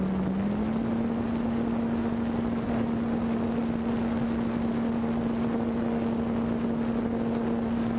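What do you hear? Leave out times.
E-flite Apprentice RC plane's electric motor and propeller humming steadily in flight, heard from a camera on the plane with a heavy rush of air.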